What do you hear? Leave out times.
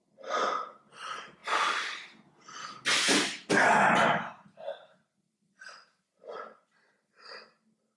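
A man's breathing and mouth noises made while he signs: sharp exhalations, puffs of air and short breathy vocal sounds in irregular bursts, with silent gaps between them and no words.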